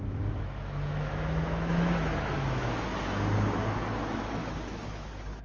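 Car driving: a low engine hum that rises and falls in pitch under a steady rush of road noise, cutting off suddenly near the end.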